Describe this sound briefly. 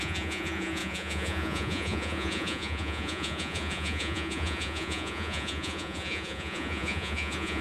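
Tractor diesel engine running steadily under load, heard from inside the cab, while towing a Tümosan S690 square baler that is baling hay.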